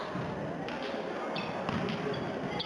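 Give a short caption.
Volleyball match in an echoing sports hall: voices of players and onlookers, with a few short thuds of the ball being hit or bounced.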